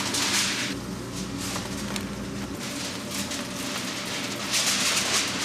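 Aluminium foil crinkling as gloved hands press and tuck it around racks of ribs, in two spells about a second long, one at the start and one near the end, over a low steady hum.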